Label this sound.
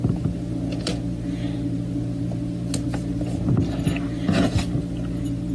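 paper handling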